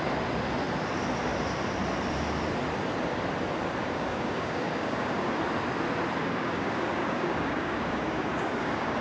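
Tyne and Wear Metrocar running through the station: a steady rumble with faint high whines drifting over it.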